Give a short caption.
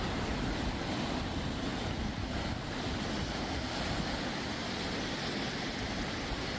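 Wind rushing steadily over the microphone with a fluctuating low rumble, over small waves washing up onto a sandy beach.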